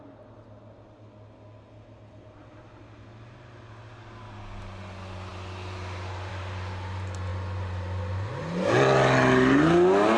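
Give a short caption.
Lamborghini Aventador SVJ's V12 engine, first running low and steady.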